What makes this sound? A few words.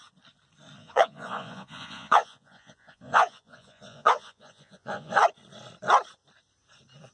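dog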